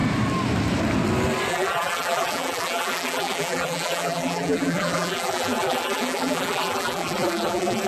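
A pack of NASCAR modified race cars running their V8 engines at racing speed past the stands, a loud, continuous blend of many engines with pitches shifting as the cars go by.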